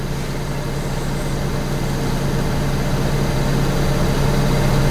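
Steady low hum of a Honda Civic's engine idling, heard inside the parked car's cabin under a faint hiss, slowly growing louder.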